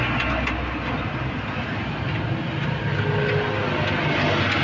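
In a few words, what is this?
road traffic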